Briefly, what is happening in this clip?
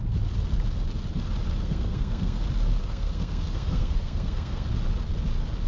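Cabin noise of a 2009 Audi S5 driving in heavy rain: a steady low road and drivetrain rumble under a hiss of rain and tyre spray on the wet road.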